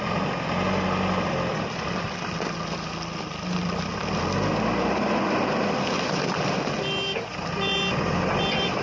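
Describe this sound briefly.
JCB backhoe loader's diesel engine running and revving under load as the front bucket pushes earth and rock.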